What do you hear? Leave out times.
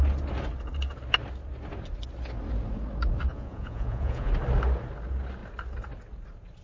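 Hand-tool clicks and metal clinks as the hex bolts of a clutch pressure plate are run in, over uneven low bumps and rustling from the worker moving under the car.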